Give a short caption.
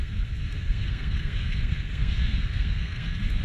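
E-mountain bike ridden down a forest singletrail: steady wind rumble on the microphone over the crackle of tyres on dirt and stones.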